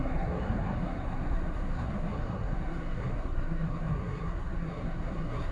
from Laoximen Station to South Xizang Road Station, Binaural recording, Zoom H6+ Soundman OKM II
Shanghai, China, 3 December